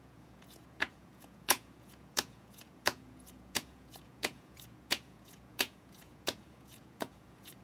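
Hard plastic card holders clicking against one another as a stack of cased trading cards is flipped through one card at a time: a sharp click about every two-thirds of a second, starting half a second in.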